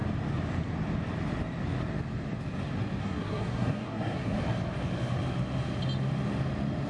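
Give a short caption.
Diesel locomotive hauling a local passenger train, its engine rumbling steadily as it approaches, over steady road traffic noise from the street beside the line.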